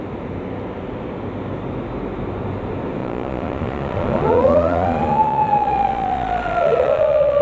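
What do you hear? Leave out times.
Steady road traffic noise.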